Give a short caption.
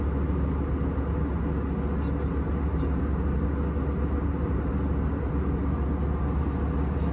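Airbus A320 cabin noise in flight: the steady low drone of the jet engines and the air rushing past the fuselage, heard from inside the cabin.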